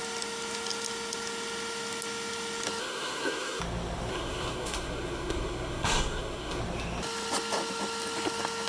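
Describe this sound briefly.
Scattered small clicks, taps and knocks of a white plastic battery-pack case being handled and assembled.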